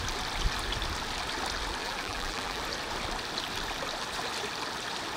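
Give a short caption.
A stream running steadily, an even rush of water.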